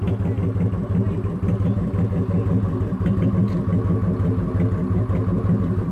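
V-twin cruiser motorcycle engine idling steadily with a low, pulsing exhaust note.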